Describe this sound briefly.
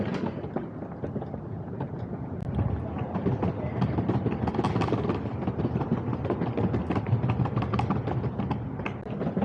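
Longboard wheels rolling over paving, a rough rumble made of rapid clicks and clacks as the wheels cross the joints.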